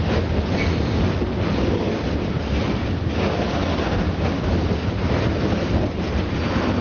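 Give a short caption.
A diesel-hauled freight train of loaded log wagons rolling past, the wheels clattering steadily over the rail joints, with a low engine rumble underneath.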